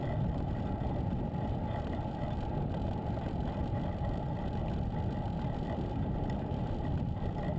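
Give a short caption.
Steady wind rush and road noise on the microphone of a handlebar-mounted camera as a road bike rolls along at speed.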